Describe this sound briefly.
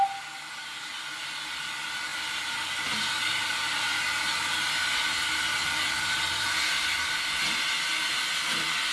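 Steam hissing steadily from the GWR Avonside 0-4-0 saddle tank no.1340 Trojan.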